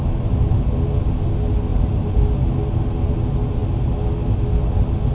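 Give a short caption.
Cabin noise of an ATR 72-500 turboprop heard from a seat beside the engine: the Pratt & Whitney PW127 engine and propeller running steadily, a deep rumble with a stack of steady propeller tones.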